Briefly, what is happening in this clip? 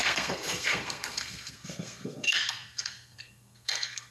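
Two cats play-fighting on a tile floor: scattered, irregular clicks of claws skittering on the tiles and the rustle and crinkle of a white wrapping sheet under them as they scuffle.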